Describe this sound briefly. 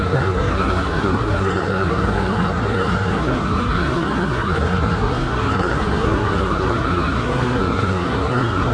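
A tuned Yamaha Y15ZR's single-cylinder four-stroke engine, bored to 68 mm with a custom cam and ported head, accelerating flat out through the gears.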